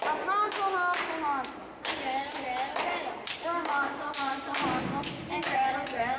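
Two children playing a hand-clapping game, palms slapping together about twice a second while they chant a clapping rhyme.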